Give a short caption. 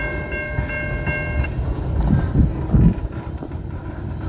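Freight cars rolling past at a grade crossing: a low rumble of wheels with clacks and knocks over the rail joints.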